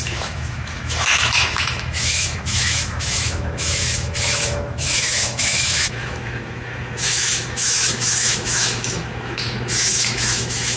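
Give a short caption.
Aerosol can of chalk spray paint spraying in many short hissing bursts, with a few longer passes, over a low steady hum.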